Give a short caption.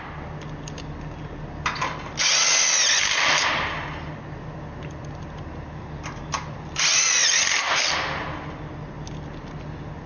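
Cordless drill driving self-tapping screws into galvanized steel stud framing.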